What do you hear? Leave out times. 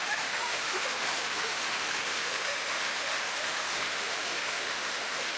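Studio audience applauding steadily, with laughter mixed in.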